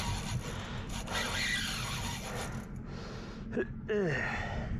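Steady low rumble of wind and boat noise on the microphone. About four seconds in, an angler tired from fighting a fish on a spinning rod lets out two short grunting breaths that fall in pitch.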